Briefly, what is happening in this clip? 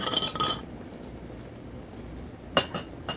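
Spoon and chopsticks clinking and scraping against a bowl in several short runs, with single sharp clinks between.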